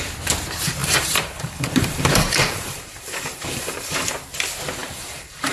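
Scattered light clicks and knocks, the sharpest about two and a half seconds in, sparser and fainter in the second half: footsteps and handling noise as someone walks across a hardwood floor.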